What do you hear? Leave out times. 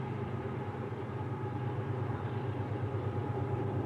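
A CP double-stack freight train led by GE AC4400CW and ES44AC diesel locomotives passes with a steady, loud diesel drone.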